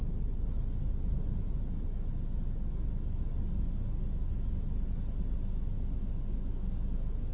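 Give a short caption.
Steady low rumble heard from inside an idling ground vehicle's cab on the airport apron.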